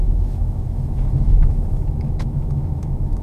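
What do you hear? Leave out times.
Cabin noise of a 2015 Mercedes-Benz C300 BlueTEC Hybrid being driven.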